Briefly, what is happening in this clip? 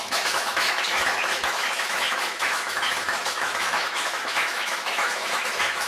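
A small audience of about forty people applauding.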